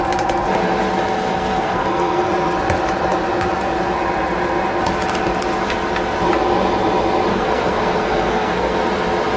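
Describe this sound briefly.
Steady hum of kitchen machinery holding a few constant pitches.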